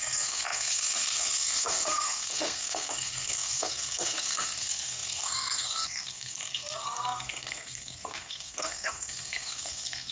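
Sliced onions and green chillies sizzling in hot oil in an aluminium pan, the sizzle louder for a couple of seconds just after the chillies go in. A metal spatula clicks and scrapes against the pan as the mix is stirred.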